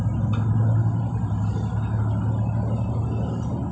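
Engine of a moving road vehicle running steadily, heard from inside it as it drives along: an even, low drone.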